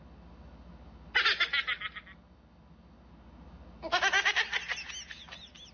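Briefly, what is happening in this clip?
High-pitched laughter in three fits of rapid giggling.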